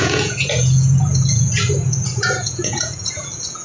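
Scattered light clicks and clinks as chopped potato, onion and spinach are mixed in a metal bowl, the sharpest near the end. A low steady hum fades out about halfway through.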